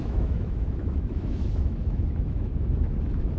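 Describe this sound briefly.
Volcanic lava-planet sound-design ambience: a steady, loud, deep rumble of lava and eruptions.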